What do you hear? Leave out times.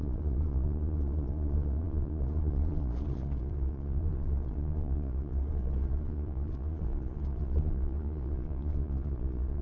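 Steady low rumble of road and engine noise heard inside a moving car.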